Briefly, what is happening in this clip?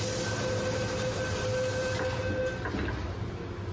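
MTR first-generation M-train car pulling out, its low running rumble marked by a few clicks over track joints.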